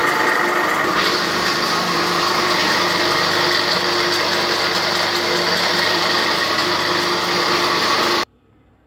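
Small electric flat-die feed pellet mill running with ground starter feed in it: a loud, steady mechanical whir with a hum. It turns brighter and harsher about one and a half seconds in and stops abruptly near the end.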